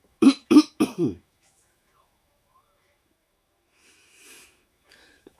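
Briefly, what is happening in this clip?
A woman coughing from a dry throat.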